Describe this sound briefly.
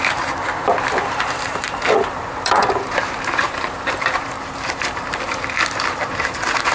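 Plastic mailing packet crinkling and rustling as a small parcel is handled and opened by hand, with irregular sharp clicks and crackles throughout.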